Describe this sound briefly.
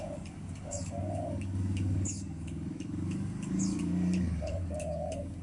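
Spotted dove cooing in short phrases of two to four low notes, repeated several times.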